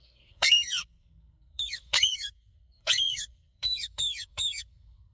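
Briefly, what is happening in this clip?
Indian ringneck parakeet calling. It gives a few harsh, falling screeches.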